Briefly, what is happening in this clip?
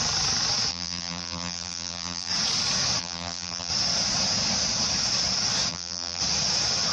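Steady outdoor background noise: a constant high-pitched hiss over a low rumble, with a few faint clicks.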